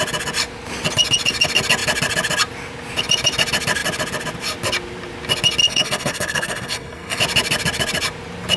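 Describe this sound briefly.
Hand checkering tool cutting lines into a 1911 grip panel, stroke after stroke.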